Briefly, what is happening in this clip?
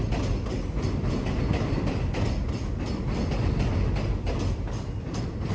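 NYC subway R62A train on the 1 line running along the elevated track, a steady rumble with the wheels clicking over rail joints and switches.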